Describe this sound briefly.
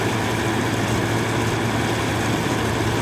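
Air conditioner running: a steady, unchanging mechanical hum.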